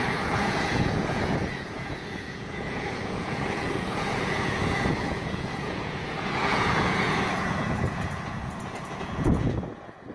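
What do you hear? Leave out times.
WAP-7 electric locomotive and a rake of ICF passenger coaches passing at speed, just after the tail of a horn blast.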